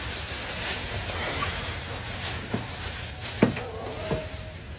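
Plastic packaging and the cardboard flaps of a TV box being handled: steady rustling and crinkling with a few sharp knocks, the loudest about three and a half seconds in.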